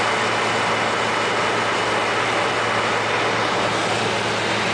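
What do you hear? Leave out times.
Cessna floatplane's piston engine and propeller droning steadily, heard from inside the cabin in flight.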